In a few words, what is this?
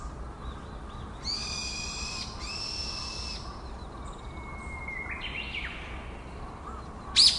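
bulbul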